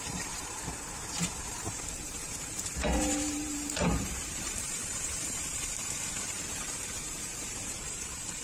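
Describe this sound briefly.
A crepe frying in a non-stick pan with a faint steady sizzle, broken by scattered light clicks and soft knocks as it is lifted and turned in the pan.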